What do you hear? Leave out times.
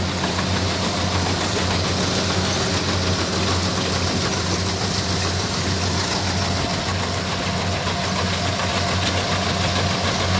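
Kubota combine harvester's diesel engine running steadily as the machine cuts and threshes flattened rice.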